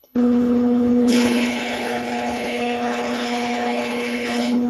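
Kity 636 planer-thicknesser running with a steady motor hum. From about a second in until near the end, a board fed over its freshly set cutterhead blades adds a loud cutting hiss. At the very end the machine is switched off and its pitch begins to fall as it winds down.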